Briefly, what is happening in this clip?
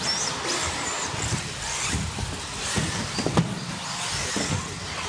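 Electric 1/10-scale two-wheel-drive RC buggies racing: faint high motor whines rising and falling over a steady rumble.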